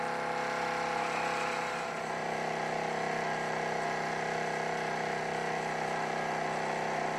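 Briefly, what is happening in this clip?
Early Cheddar Models model steam engine running on live steam with a fast, even exhaust beat.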